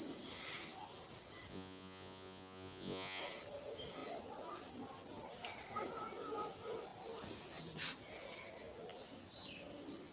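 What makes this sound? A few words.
tone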